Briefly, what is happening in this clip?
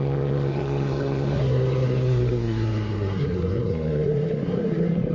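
Small 90 cc pit bike engines running.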